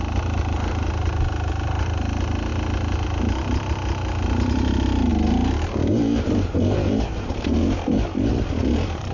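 Beta enduro motorcycle engine running steadily at low revs, then from about five and a half seconds in revved in a series of short bursts, about two a second, as the bike picks its way up rock steps.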